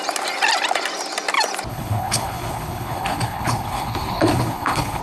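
Poker chips and playing cards being handled on a felt table: scattered light clicks and clacks, a few sharper ones near the end.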